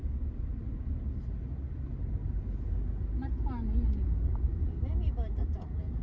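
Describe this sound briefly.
Car driving along a dirt road, heard from inside the cabin: a steady low rumble of engine and tyres.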